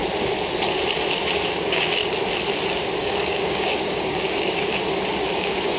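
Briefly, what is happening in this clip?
A mass of honeybees shaken out onto a sheet in front of a hive, buzzing in a steady hum, with a few brief rustles and crackles over it.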